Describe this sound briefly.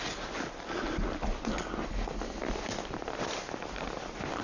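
Footsteps through tall grass and brush.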